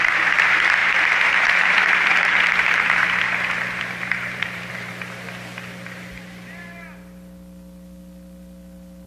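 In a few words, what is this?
applause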